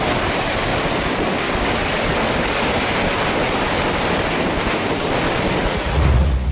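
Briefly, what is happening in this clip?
Ground firework fountain (a flower-pot cracker) spraying sparks with a loud, steady hiss.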